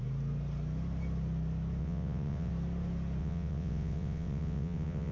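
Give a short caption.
Polaris RZR Pro XP 4's turbocharged twin-cylinder engine pulling under throttle through a rocky creek, with water splashing and rushing against the machine.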